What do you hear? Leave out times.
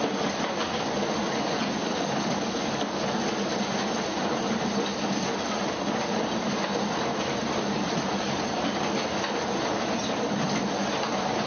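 Rotary huller running: its large metal drum turns with lignite tumbling and being pounded inside, a loud, steady, dense clatter with a hiss.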